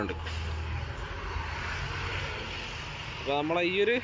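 A road vehicle passing by: a steady rush of engine and tyre noise with a low rumble that fades slowly.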